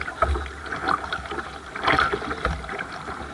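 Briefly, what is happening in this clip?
Seabird Discovery sea kayak being paddled: water splashing and dripping off the paddle blades against the hull.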